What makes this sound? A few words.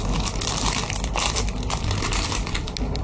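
plastic bag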